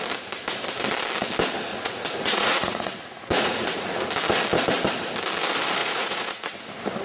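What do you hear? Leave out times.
Jonathans Fireworks 'Cheery Cherries' firework going off: a rapid, irregular run of sharp bangs over a continuous crackle.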